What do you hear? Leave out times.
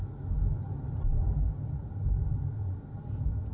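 Car driving in traffic: steady road and engine noise.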